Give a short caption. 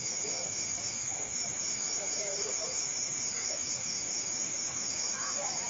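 Insects chirping in a steady, high-pitched pulsing trill that runs on without a break.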